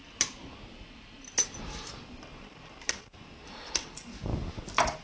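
Flush cutters snipping zip ties off a 3D printer's frame: several sharp, separate clicks over light handling noise of tool and parts. The sound drops out for an instant twice, near the middle and at the end.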